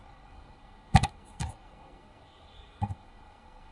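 A few sharp computer keyboard keystrokes, spaced irregularly, as a short command is typed.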